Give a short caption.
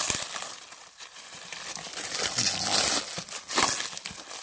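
Hands tearing and crinkling the wrapping of a bundle of comic books in irregular bursts, the wrap not giving way.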